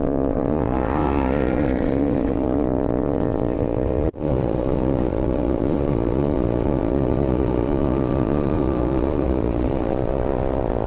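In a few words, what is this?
motorcycle engine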